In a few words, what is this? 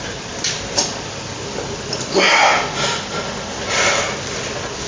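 breathing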